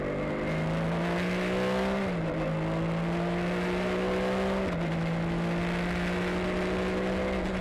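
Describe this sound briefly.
A Porsche 996 GT3 Cup race car's flat-six engine, heard loud from inside the cockpit at racing speed. The pitch climbs and drops sharply at each gear change.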